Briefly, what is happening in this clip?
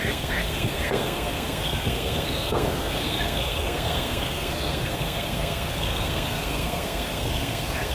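Ducks calling over a marsh, with wind rumbling on the microphone.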